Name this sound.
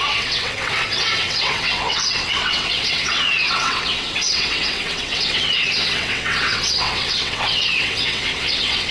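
birds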